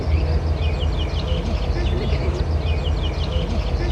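Small songbirds chirping and singing, with two quick runs of three or four short falling notes, over a low steady outdoor rumble.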